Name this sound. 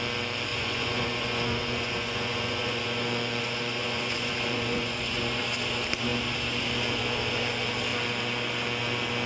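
TIG welder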